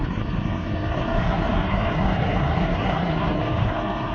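Small petrol engine of a hydraulic rescue-tool power unit running steadily during a car extrication, with a higher steady whine joining about a second in.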